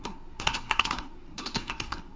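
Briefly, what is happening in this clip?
Typing on a computer keyboard: quick runs of keystrokes in four or so bursts, with short pauses between them.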